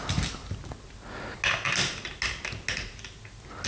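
A scatter of light, irregular clicks and knocks from the plastic and metal body of a Wabco air suspension compressor being handled, as its cylinder is pushed back onto the piston.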